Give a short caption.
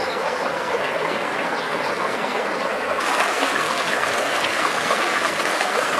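Shallow stream running over flat rock ledges: a steady rush of water whose tone shifts abruptly a few times.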